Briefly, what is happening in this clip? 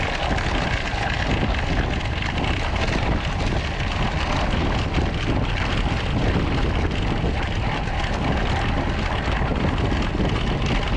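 Road bike clattering and vibrating over rough cobblestones, with heavy wind buffeting on the camera microphone. A continuous rattle with a deep rumble underneath.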